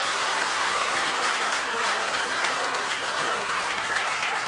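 Audience applauding: many people clapping steadily, beginning to die down near the end.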